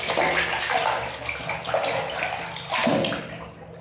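Soapy water sloshing and splashing as a hand swishes a toy through it to wash it, in uneven strokes with a louder splash about three seconds in.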